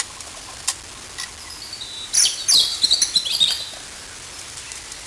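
A metal mess tin clinks lightly twice as it is set on a small camp stove. About two and a half seconds in comes a second or so of high crinkling as a sheet of tinfoil is moulded into a lid.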